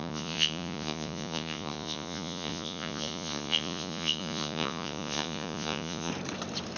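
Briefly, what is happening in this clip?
Tennis rally: sharp pops of racket strings hitting the ball and the ball bouncing on a hard court.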